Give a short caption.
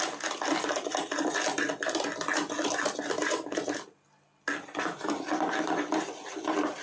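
Metal spoon beating a wet batter in a ceramic bowl, with rapid clinking and scraping against the bowl.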